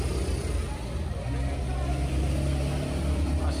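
A motor vehicle's engine running nearby: a deep, steady rumble that swells a little in the middle.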